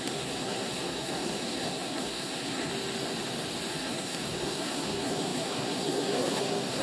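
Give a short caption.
TIG welding arc from an Eastwood TIG200 AC/DC welder laying a bead on steel, a steady hiss and buzz.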